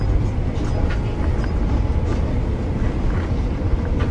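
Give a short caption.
Steady engine and road rumble of a highland tour bus driving along a mountain road, heard from inside the cabin.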